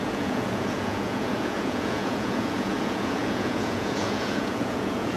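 Steady background room noise: an even low rumble with no distinct events.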